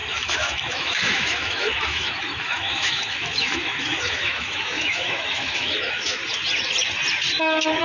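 Birds chirping in the trees, with one sharp click about half a second in. Near the end a steady, even-pitched tone starts and holds.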